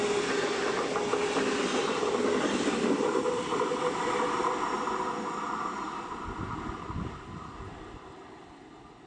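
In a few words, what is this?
passenger train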